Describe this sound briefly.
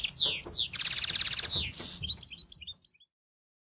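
Songbird singing in high, fast trills and quick falling notes.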